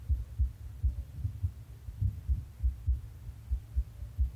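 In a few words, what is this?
thumps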